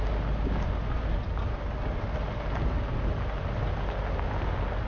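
Steady low rumble of an off-road vehicle driving, with wind buffeting the microphone.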